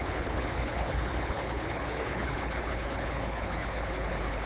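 Diesel engine of an articulated lorry running at low revs as the truck creeps forward slowly: a steady low rumble.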